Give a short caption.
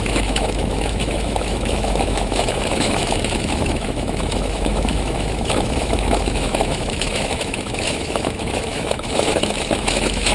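Off-road vehicle driving slowly over a rough gravel track: a steady engine and tyre rumble with scattered knocks and rattles as it rides over bumps.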